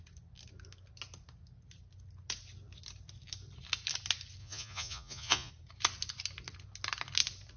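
Thin plastic wrapping being torn off a pair of AA batteries and crumpled by hand: a run of small crackles and clicks, sparse at first and busier after a couple of seconds, with the loudest crackle near the end.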